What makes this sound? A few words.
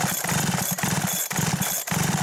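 mixed sounds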